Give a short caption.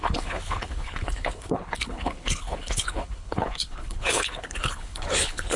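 Close-miked wet chewing and biting of braised pork knuckle skin and fat.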